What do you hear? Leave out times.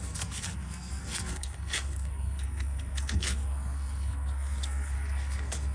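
Knife filleting the backstrap loin off a gar: scattered small clicks and scrapes as the blade works along the fish's back, over a steady low rumble.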